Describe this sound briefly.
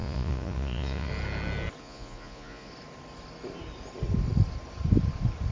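Bush ambience: insects calling in a steady repeating pulse.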